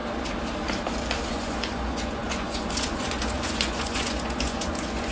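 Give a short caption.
Paper and a plastic mailer bag being handled while a gift is unpacked: scattered rustling and crinkling.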